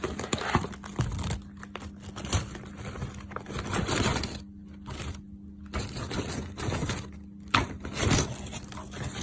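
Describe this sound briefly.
Calbee potato chip bag crinkling in bursts as it is handled.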